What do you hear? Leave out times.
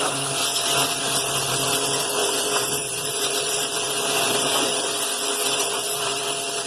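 Pressure washer running steadily. Its pump motor hums, and its water jet sprays and scours the fiberglass hull bottom and the rotten wooden floor stringers of a gutted boat.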